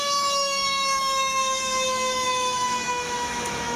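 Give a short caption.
Fire truck siren winding down: one long wail whose pitch falls slowly and steadily all the way through.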